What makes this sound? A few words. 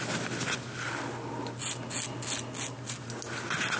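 safety razor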